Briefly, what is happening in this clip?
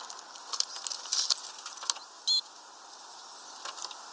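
Irregular clicks and taps of small birds, a European greenfinch and a great tit, pecking and cracking sunflower seeds and shuffling on a feeder's plastic tray, over a steady background hiss.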